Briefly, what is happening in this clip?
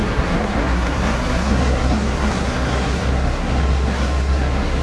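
Passenger ferry under way: a steady low engine drone under the rush of water along the hull, with wind buffeting the microphone.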